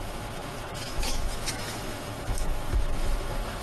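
Trading card pack wrappers and cards being handled: a handful of short, sharp crackles and snips over about three seconds.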